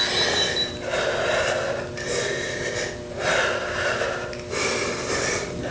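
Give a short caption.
A woman breathing hard in a steady rhythm during toe touch crunches.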